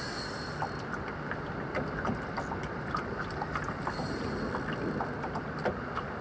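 Water lapping around a small open boat on the water, with a steady hiss of wind and scattered light clicks. A short high hiss comes twice, just after the start and again about halfway through.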